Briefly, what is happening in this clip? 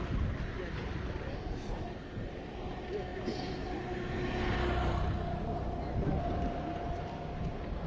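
Roadside street noise.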